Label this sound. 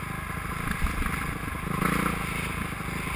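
dirt bike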